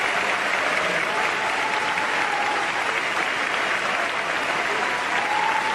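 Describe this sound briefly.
Large theatre audience applauding steadily, with scattered voices calling out.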